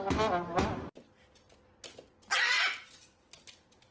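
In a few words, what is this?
cockatoo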